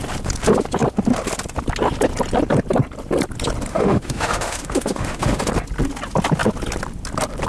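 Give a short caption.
Close-miked mukbang eating sounds: a man biting, sucking and chewing an ice pop, a dense run of wet mouth clicks and smacks.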